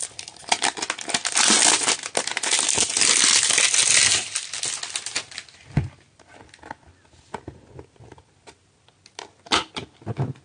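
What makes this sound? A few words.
plastic wrap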